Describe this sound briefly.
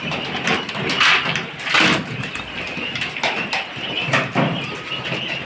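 A crowded flock of young quail calling steadily, with a few short rustling bursts.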